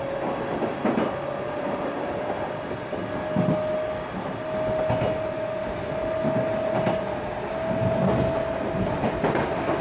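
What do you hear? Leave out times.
Odakyu 8000-series electric train (car 8109, field-chopper control) under way. Its traction motor and gear whine rises steadily in pitch as it gathers speed.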